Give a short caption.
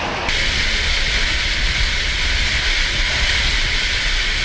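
Aircraft in flight heard from inside an open bomb bay: a steady rush of air over a deep rumble.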